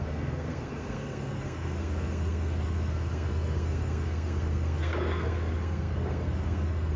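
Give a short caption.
Combilift C5000SR sideloader running with a steady low engine hum while its mast and forks are worked.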